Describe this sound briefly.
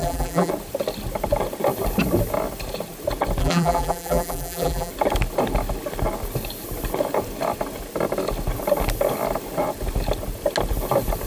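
Kayak being paddled hard, heard from a camera mounted on the boat: paddle blades splashing in and out of the water on alternating sides and water rushing along the hull. A few sharp clicks or knocks cut through.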